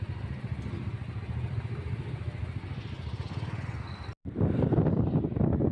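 Motorcycle running at low speed in traffic, steady engine and road noise. About four seconds in, the sound drops out for a moment and comes back louder and rougher, with wind rumbling on the microphone.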